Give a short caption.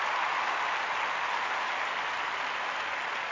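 Crowd applause, an even clapping wash that slowly fades.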